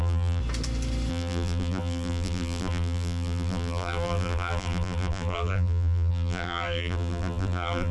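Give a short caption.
Excavator diesel engine and hydraulics running steadily under working load, heard from inside the cab.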